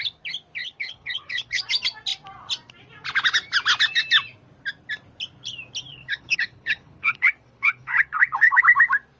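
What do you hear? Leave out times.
Kepodang (black-naped oriole) calls: repeated bursts of rapid, harsh chattering notes mixed with rasping calls that slide downward in pitch.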